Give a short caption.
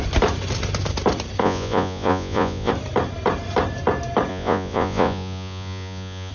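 Domestic pigeons cooing in a wire loft.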